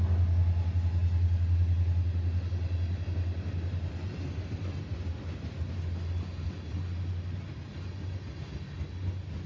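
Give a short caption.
Norfolk Southern freight train with diesel locomotives approaching and passing close by. The engine drone grows steadily louder and peaks as the locomotives go past.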